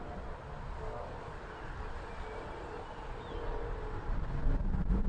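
Steady jet noise from a climbing CRJ-900 regional jet's two rear-mounted turbofans, under heavy wind buffeting on the microphone. The wind rumble swells louder near the end.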